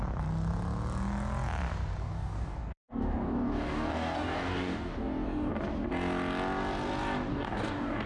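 Car engines running and revving, their pitch rising and falling, with a brief complete dropout of sound about a third of the way in.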